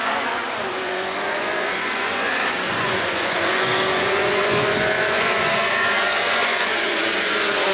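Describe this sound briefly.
Race car engine revving hard up and down again and again through the slalom gates, pitch climbing and dropping with each throttle lift and gear change, with tyre squeal.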